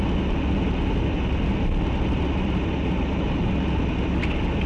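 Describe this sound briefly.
Loud, steady road and engine noise inside a moving car, recorded by a dashcam's microphone: a constant low rumble with tyre hiss, and a few faint ticks.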